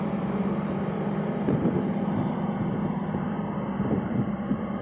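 Boat engine running steadily underway, a constant low drone, over a steady rush of wind and water.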